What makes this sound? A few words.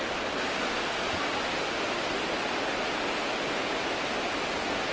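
weir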